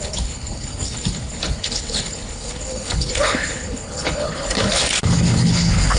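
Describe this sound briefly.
Scattered sharp knocks, about five, over a steady high insect buzz.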